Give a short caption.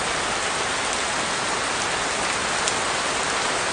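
Steady rain falling, an even soft hiss.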